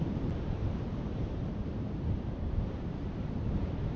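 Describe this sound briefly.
Sea waves breaking and washing against shore rocks, with wind buffeting the microphone.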